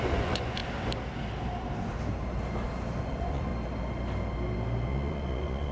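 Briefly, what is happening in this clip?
Keikyu New 1000 series train heard from inside the car while running.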